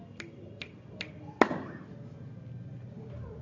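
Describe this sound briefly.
Sharp taps and clicks from hands handling wrapped lollipops.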